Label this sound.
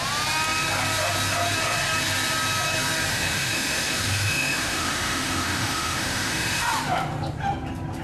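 hair dryer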